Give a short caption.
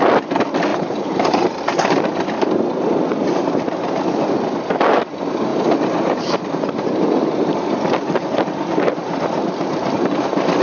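Summer toboggan sled running down a steel trough track: a steady rumbling rattle with frequent sharp knocks throughout.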